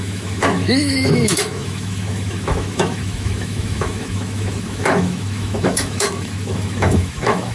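Electric motor of a 1950s THOR washing machine/dishwasher combo running in the wash cycle with a steady, smooth low hum. Scattered sharp clicks and knocks come from the machine and its control knob.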